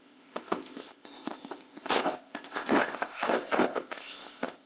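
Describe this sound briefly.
Handling noise from unboxing a smartphone.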